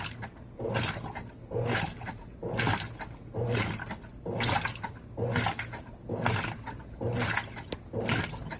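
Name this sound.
washing machine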